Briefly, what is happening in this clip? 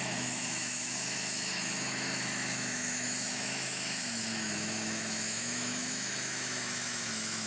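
Competition pulling tractor's V8 engine at full throttle through a pull, with a high whine over the engine note.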